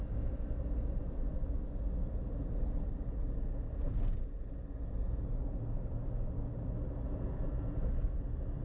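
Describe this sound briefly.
Cabin drone of a Suzuki Jimny cruising at expressway speed: the steady low rumble of its 658 cc intercooled turbo three-cylinder and its tyres on the road.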